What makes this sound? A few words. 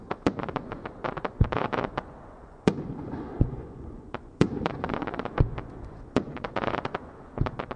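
fireworks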